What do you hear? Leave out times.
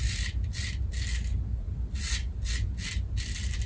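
Freshly honed straight razor cutting lathered whiskers.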